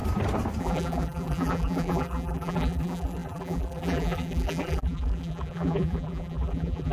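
6-inch scale Burrell compound steam traction engine on the move: irregular sharp knocks and chuffs over a steady low running sound. About four and a half seconds in, the sound turns duller as the high hiss drops away.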